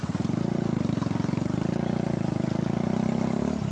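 An engine running steadily with a fast, even putter. It grows a little louder about half a second in and eases off near the end.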